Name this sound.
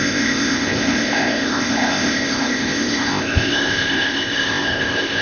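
jet airliner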